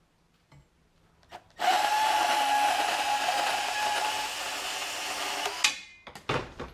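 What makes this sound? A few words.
band saw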